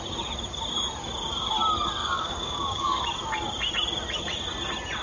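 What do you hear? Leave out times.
Insect trilling in a steady high pulse that pauses briefly now and then.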